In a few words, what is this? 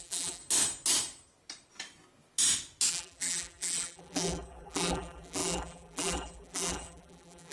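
hammer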